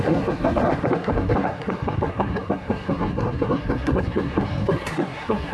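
Sailcloth of a catamaran's genoa fluttering in light wind: a rapid run of sharp, rhythmic flaps, several a second, that slows and stops near the end.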